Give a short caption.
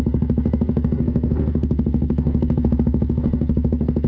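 KTM 125 Duke's single-cylinder four-stroke engine idling steadily with a rapid, even pulse.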